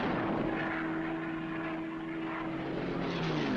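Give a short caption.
Piston-engined propeller fighter aircraft droning steadily.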